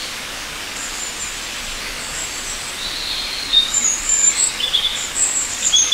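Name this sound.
bird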